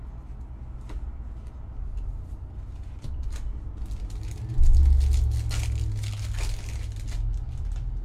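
Crinkling plastic as trading cards, clear card sleeves and pack wrapping are handled, with scattered light clicks. A dull low thump about four and a half seconds in is the loudest sound, followed by a denser spell of crinkling.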